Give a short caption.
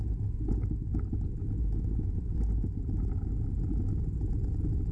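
Steady low rumble of wind and road noise on the microphone of a moving bicycle, with faint scattered clicks and rattles.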